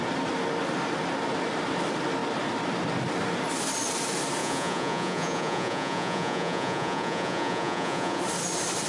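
São Paulo Metro Line 1 train moving alongside the platform in an underground station: a steady rumble of running and wheel noise. Two brief high hisses come about three and a half and eight and a half seconds in.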